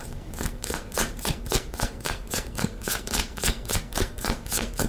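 A deck of tarot cards being shuffled by hand, the cards clicking against each other in a steady patter of about four short clicks a second, starting about half a second in.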